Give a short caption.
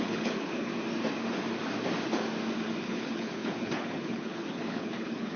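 New York City Subway R160-series train (R160A-2/R160B cars) pulling out and running past along the platform. Its wheels click over the rail joints against a steady high whine.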